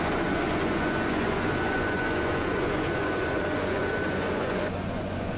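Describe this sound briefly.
LiuGong single-drum road roller's diesel engine running steadily up close as the compactor drives over loose dirt, with a steady high whine over the engine drone.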